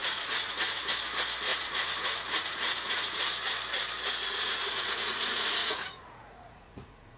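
Magic Bullet blender motor running hard, chopping a cup filled less than halfway with salsa vegetables. It cuts off about six seconds in, with a short falling whine as the motor spins down.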